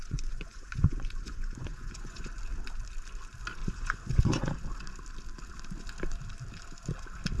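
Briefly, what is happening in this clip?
Underwater water sounds.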